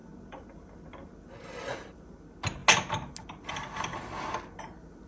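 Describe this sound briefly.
Small cast aluminum ingots being handled and stacked on a wooden table.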